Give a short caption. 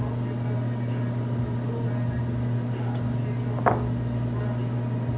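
A steady low hum, like a fan or an appliance running.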